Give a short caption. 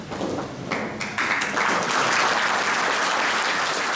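Concert audience applauding.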